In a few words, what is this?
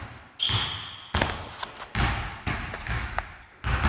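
basketball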